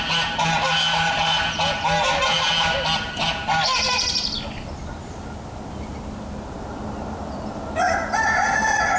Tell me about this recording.
Farm ambiance in the quiet village of Houx.